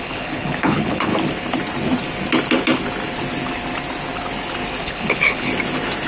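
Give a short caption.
Thick chicken curry gravy bubbling as it simmers in a pan.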